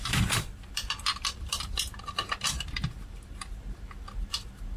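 Irregular light clicks and taps as a small circuit board, its potentiometer and its wires are handled and fitted against the unit's front panel to be bolted back on. The clicks are thickest in the first few seconds and thin out towards the end.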